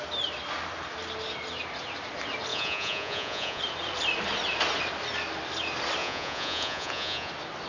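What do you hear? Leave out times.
Small birds chirping in quick twittering runs, with a few sharp crunches of a tortoise biting into a zucchini leaf.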